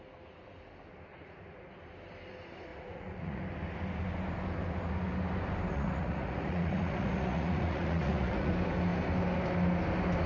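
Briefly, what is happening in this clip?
RJ Corman diesel freight locomotives approaching and drawing level.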